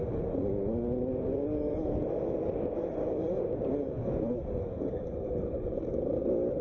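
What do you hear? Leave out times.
Motocross bike engine running under throttle as it is ridden.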